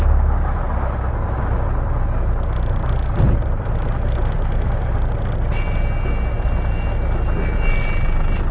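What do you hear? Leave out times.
Bus interior: a steady, low engine rumble from on board a double-decker bus moving in traffic.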